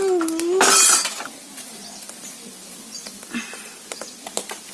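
Steel cookware and utensils on a steel plate clattering as they are set down, loudest about a second in, followed by a few light clinks. A baby makes a brief vocal sound at the start.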